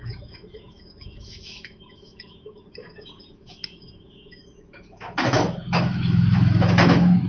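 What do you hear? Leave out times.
Small steel engine parts clinking and ringing against each other during motorcycle clutch assembly, with a few faint ticks afterwards.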